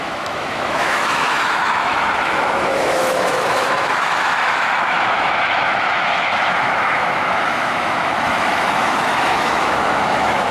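Steady road traffic noise from a Mercedes-Benz coach and cars approaching along a dual carriageway: an even rush of tyres and engines.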